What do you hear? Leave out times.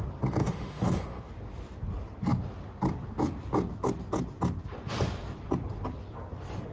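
Sewing scissors cutting fabric.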